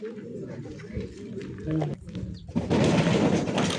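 A bird cooing in a few short, low calls, over faint outdoor background noise that grows louder near the end.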